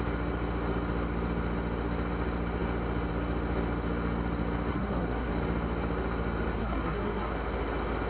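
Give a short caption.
Diamond DA40's engine and propeller droning steadily in the cockpit on landing approach.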